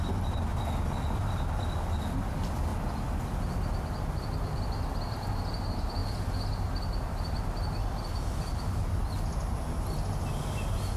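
Steady low outdoor rumble, with a faint high, rapidly pulsing trill over it that stops about three-quarters of the way through.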